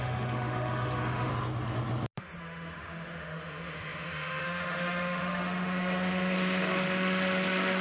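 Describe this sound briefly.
Simca Rallye rally car engine running hard at high, steady revs.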